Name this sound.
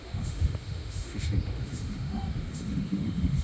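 birds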